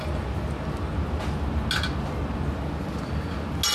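Metal spoon clinking against a stainless steel serving tray: a faint tap at the start, a short ringing clink about two seconds in, and the loudest, ringing clink near the end. A steady low hum runs underneath.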